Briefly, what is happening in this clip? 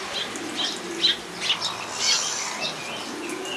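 Birds calling.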